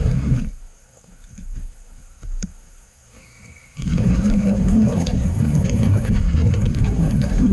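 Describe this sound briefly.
On-board sound of a LEGO train's motor and plastic wheels running along LEGO track: a loud, steady rumble with a rattle.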